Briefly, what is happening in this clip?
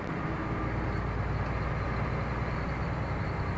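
A car being driven, heard from inside the cabin: steady engine and tyre noise, with the low engine hum changing pitch a few times.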